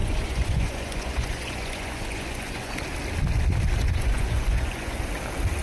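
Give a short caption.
Wet, windy outdoor ambience: a steady hiss of rain and water, with gusts of wind rumbling on the microphone.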